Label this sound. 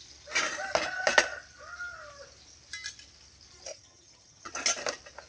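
frying food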